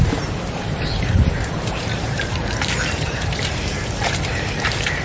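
Small splashes and sloshing in a shallow pool of water, a run of sharp little ticks and splashes from about halfway on, after two dull thuds about a second apart near the start.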